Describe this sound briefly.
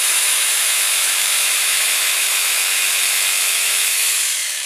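Jigsaw cutting a quarter inch off the bottom of a wooden door jamb, running steadily.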